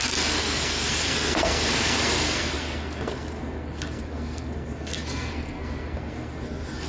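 Tool and lumber handling: a sharp click about one and a half seconds in as a spade bit is fitted into a cordless drill's chuck, then a few light knocks as the drill is set down and the stacked pine boards are shifted. A steady low hum runs underneath.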